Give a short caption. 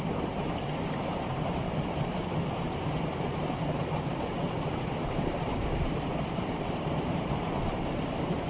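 Small waterfall on a rocky stream pouring into a pool: a steady rush of water.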